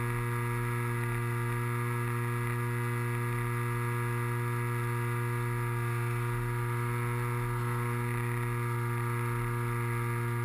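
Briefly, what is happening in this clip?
Electric motor and two-blade propeller of a foam RC model plane, heard close up from the plane's onboard camera: a loud, steady drone with a clear pitch.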